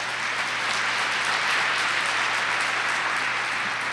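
Audience applauding, a dense steady clapping that starts to die down near the end.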